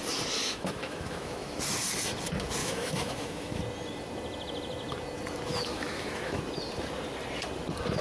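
Footsteps and scattered light knocks and clinks while working on a tractor, with a short scraping noise about one and a half seconds in.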